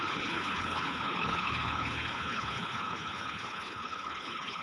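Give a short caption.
Massey Ferguson 240's three-cylinder diesel engine running steadily, driving the hydraulics that tip a trolley loaded with soil.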